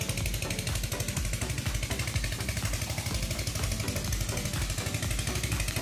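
Irrigation pump engine running steadily with a rapid, even chugging beat.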